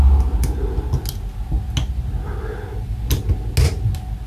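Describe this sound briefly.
Sparse small metallic clicks of a lock pick working the pins of a padlock's ABUS cylinder under heavy tension.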